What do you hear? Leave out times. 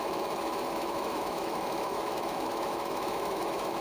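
16mm film projector running steadily: an even, unbroken mechanical noise from its motor and film mechanism, with a steady tone in it.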